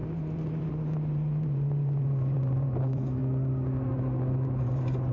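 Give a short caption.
Citroën Saxo VTS's 1.6-litre four-cylinder engine at full throttle, heard from inside the cabin on track.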